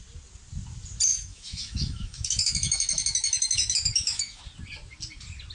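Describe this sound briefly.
Small birds chirping.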